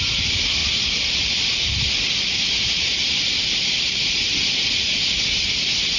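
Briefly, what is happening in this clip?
Steady high-pitched drone of a cicada chorus, even in level throughout, with occasional low wind rumble on the microphone.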